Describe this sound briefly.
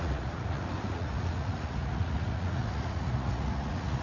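Road traffic going by.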